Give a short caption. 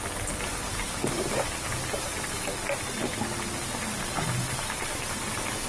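Pot of sambar boiling on a gas stove: a steady hiss with many small bubble pops.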